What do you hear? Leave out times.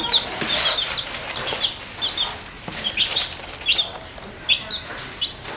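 Baby chicks peeping: quick runs of short, high cheeps that go on throughout, with occasional soft rustling.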